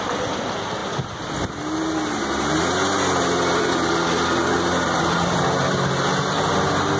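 Car engine running under a steady road noise. About one and a half seconds in its pitch rises and wavers as it picks up speed, then holds a steady hum until near the end.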